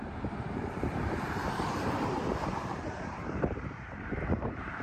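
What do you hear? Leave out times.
Highway traffic passing on the road beside the walkway.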